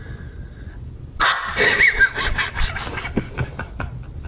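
A man laughing hard, a loud high-pitched squealing laugh that breaks out about one and a half seconds in, followed by sharp gasping breaths.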